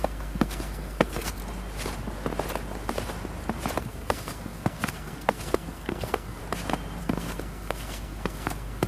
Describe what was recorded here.
Snow: walk up Clemens Holzmeister Stiege and read the Trakl Poem "Am Mönchsberg"